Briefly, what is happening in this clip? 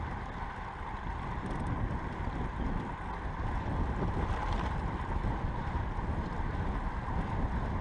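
Wind rushing over the microphone of a camera on a road bike riding fast, a loud steady rush with a constant mid-pitched hum.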